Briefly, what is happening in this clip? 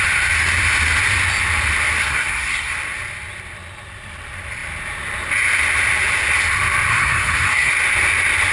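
Wind buffeting the microphone during a tandem skydive descent: a loud, rushing noise with a rumble beneath.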